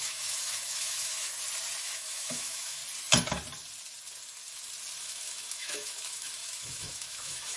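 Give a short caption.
Spaghetti and sliced garlic frying in canola oil in a frying pan on a gas burner, a steady sizzling hiss.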